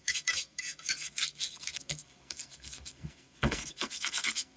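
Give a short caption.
Hand work on the pump's old steel parts: rapid scratching and scraping with small clinks on the metal, in spurts.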